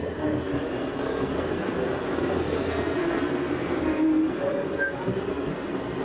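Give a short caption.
Freight train wagons rolling over the track: a steady rumble and rattle of wheels on rails.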